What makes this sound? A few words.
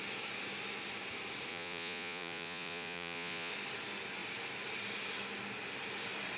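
spray gun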